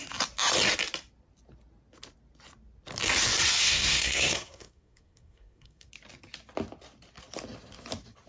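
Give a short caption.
Clear plastic packaging bag crinkling and tearing as it is pulled off a new sat-nav unit: a run of short, irregular rustles.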